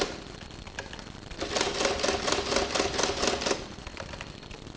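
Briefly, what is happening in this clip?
Rapid clicking of keys on a desktop printing calculator.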